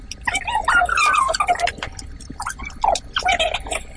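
Clothes hanger clicking against a wooden clothes rack and knit fabric rustling as a jumper is hung up, with many small sharp clicks and brief faint snatches of a voice.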